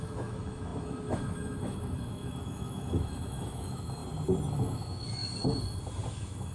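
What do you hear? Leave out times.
Passenger train rolling slowly into a station, heard from inside the carriage: a steady rumble with irregular clacks and knocks as the wheels cross rail joints and points, and a faint wheel squeal.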